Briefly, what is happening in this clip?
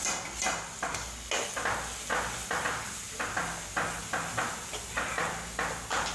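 Onions and spice powder sizzling in hot oil in a metal kadai.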